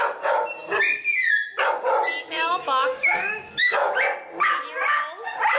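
Dogs barking over and over, roughly two barks a second, with a couple of high, gliding whines in between.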